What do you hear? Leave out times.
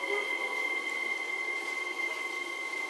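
Battery-powered Plarail toy train motors whining steadily, the whine slowly fading.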